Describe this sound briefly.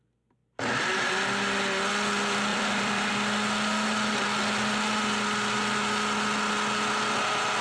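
Two sharp clicks.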